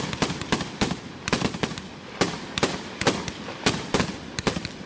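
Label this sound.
fireworks cake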